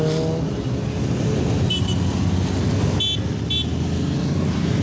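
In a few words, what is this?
motorcycles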